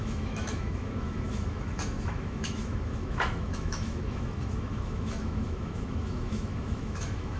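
Restaurant dining-room background: a steady low rumble with scattered light clinks of tableware. One sharper clink comes about three seconds in.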